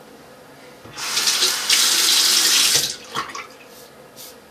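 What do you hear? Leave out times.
Bathroom tap running into the sink in two bursts.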